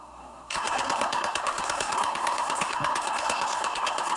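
MAT-49 submachine gun firing one long full-auto burst of about three and a half seconds, at a slow, even rate of about seven or eight shots a second. Once the burst stops, a steady ringing tone lingers.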